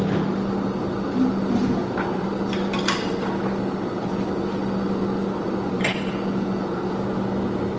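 A few light clicks and taps of plastic toy kitchen pieces and dough tools handled on a table, the sharpest about three seconds in, over a steady background hum.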